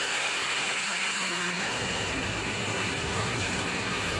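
Passenger coaches of an arriving train rolling slowly past along the platform: a steady noise of wheels on rails with a strong hiss. About one and a half seconds in, a lower rumble joins.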